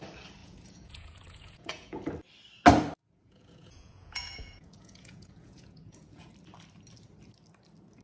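Hand mixing marinated mutton in a clay bowl, with wet squishing and small clicks, then one sharp knock about three seconds in and a short ringing clink about a second later. Faint handling sounds follow.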